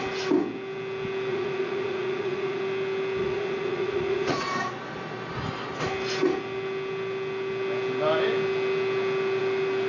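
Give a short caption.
Ganesh GT 1850 CNC lathe running with a steady mechanical hum.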